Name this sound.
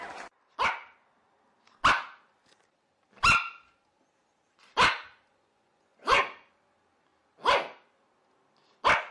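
dog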